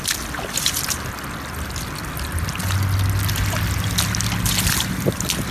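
Footsteps splashing and squelching through shallow water and wet sand on a tidal flat at low tide, with sharp little ticks scattered throughout. A low steady engine hum comes in about three seconds in.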